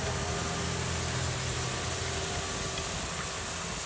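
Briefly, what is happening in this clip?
A New Holland tractor pulling a KUHN Espro 6000 R seed drill through tilled soil.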